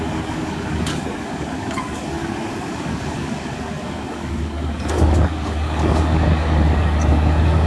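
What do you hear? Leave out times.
Heavy diesel engine of earthmoving machinery running.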